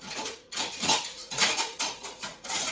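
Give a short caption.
Metal fork clinking and scraping against a bowl, in irregular clusters of short, sharp knocks as pasta is picked from it.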